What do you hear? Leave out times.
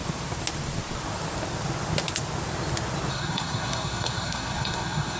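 Split-wood campfire crackling, with irregular sharp pops scattered through it.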